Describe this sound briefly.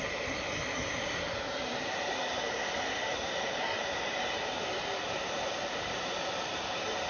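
Steady, loud whirring machine noise, like a running fan or blower, with a few constant tones in it and no change in pitch or level.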